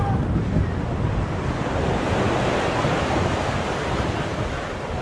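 Ocean surf washing steadily, with wind buffeting the microphone; the wash swells a little midway.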